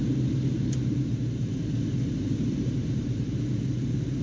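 1975 Chevy C10 pickup's engine idling steadily with the AC compressor switched on, with one faint tick about a second in.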